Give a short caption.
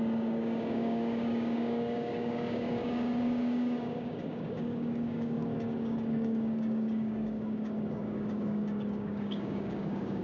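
Nissan 370Z's 3.7-litre V6 exhaust drones steadily under load in a tunnel.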